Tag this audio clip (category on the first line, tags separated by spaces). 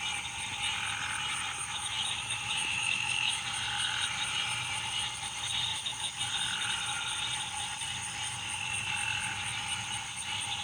Soundscapes > Nature
swamp Wetland night Frog croak amphibian marsh